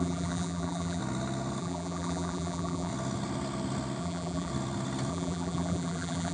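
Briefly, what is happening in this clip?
JCB 3DX backhoe loader's four-cylinder diesel engine running steadily while the backhoe digs, its note shifting slightly now and then.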